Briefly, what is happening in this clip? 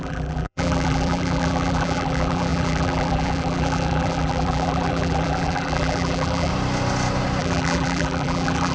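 Steady running of a small engine-driven sugarcane juice press as the stalks are fed through its rollers.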